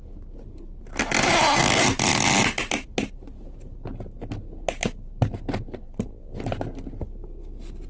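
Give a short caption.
Metal clicks and knocks from a lever bearing press and a skateboard wheel being handled.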